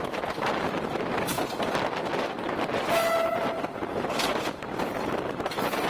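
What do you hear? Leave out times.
DEMU commuter train running, a steady noise of wheels on track with wind on the microphone.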